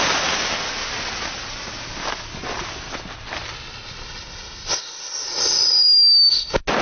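A hiss as the fuse is lit with a jet-flame lighter. Then a whistling banger firecracker whistles for about a second and a half, its pitch falling steadily, and ends in a sharp bang near the end.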